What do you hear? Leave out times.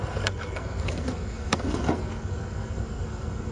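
Hands rummaging through a pile of junk: plastic bags rustling and hard objects clicking and knocking against each other, with a few sharp clicks scattered through, over a steady low rumble.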